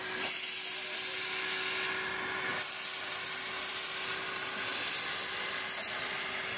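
Steam locomotive Boothbay Railroad No. 11 venting steam: a loud, steady hiss with a faint steady tone underneath.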